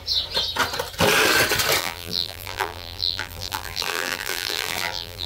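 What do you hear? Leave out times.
Steel plastering trowel scraping and tapping as plaster is spread onto a ceiling, in short irregular strokes.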